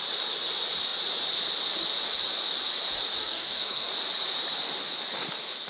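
Steady, high-pitched drone of a summer insect chorus in the forest. Near the end, footsteps on the dirt and rock trail begin.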